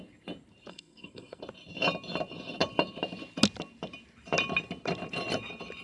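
Metal brake rotor clinking and scraping against the hub and wheel studs as it is fitted, a run of short metallic clinks and knocks with a brief ring, the loudest about three and a half seconds in.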